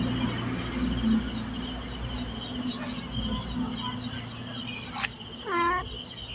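A kitten meows once, briefly, about five and a half seconds in. Insects chirr steadily with a low hum underneath, and a sharp click comes just before the meow.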